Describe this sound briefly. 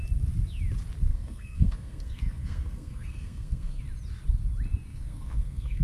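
Wind buffeting the microphone in an irregular low rumble, with birds calling in many short chirps that mostly fall in pitch, over a steady high hiss.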